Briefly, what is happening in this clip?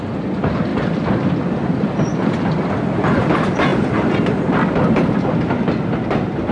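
Train of a Class 08 and a Class 03 diesel shunter with a Class 207 DEMU running past, with a steady low rumble.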